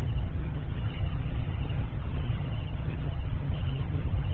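Outdoor lakeside ambience: a steady low rumble of wind on the microphone, with faint high chirps repeating in quick little groups every half second or so.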